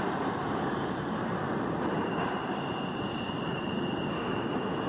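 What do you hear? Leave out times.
New York City subway F train pulling out of an underground station, its steel wheels rumbling on the rails as the last cars pass and the train runs off into the tunnel.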